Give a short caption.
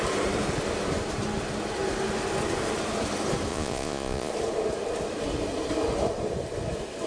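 SNCF TGV Duplex double-deck high-speed train passing close by, with a steady rolling noise of its wheels on the rails.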